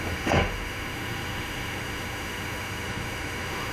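A single short, sharp click about half a second in, then only steady low background noise while a cigarette-style e-cigarette is drawn on without an audible puff.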